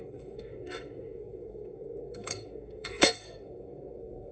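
Light clicks and taps of a small hand tool and fingers against a MacBook Pro butterfly keyboard, with one sharp, louder click about three seconds in.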